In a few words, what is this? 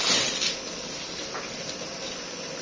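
plastic bag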